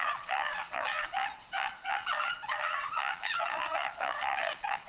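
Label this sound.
beagle pack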